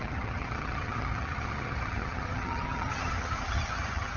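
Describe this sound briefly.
Diesel engine of a fire department tanker truck running at a crawl as it passes close by.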